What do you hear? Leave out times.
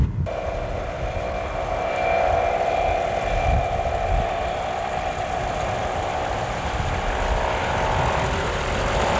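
Ultralight aircraft engines and propellers droning in flight, their pitch sliding slowly up and down as they pass.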